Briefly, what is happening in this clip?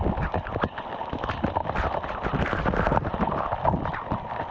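Waterfall water rushing and splashing, with irregular buffeting and knocks close to the microphone.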